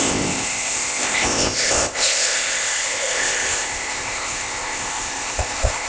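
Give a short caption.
Steady machine noise with a hiss of air.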